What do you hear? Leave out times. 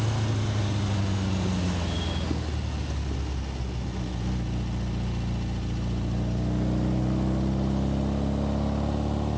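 MGA sports car's four-cylinder engine running under load on a steep climb, heard from the open cockpit.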